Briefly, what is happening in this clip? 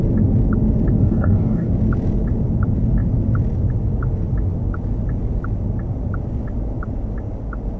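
Hyundai Kona Hybrid driving.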